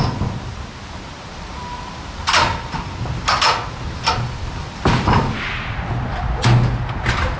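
Hinged top door of a wooden rabbit tractor, covered in corrugated metal roofing, being handled and lifted open: a string of sharp knocks and rattles, the loudest about two-thirds of the way through.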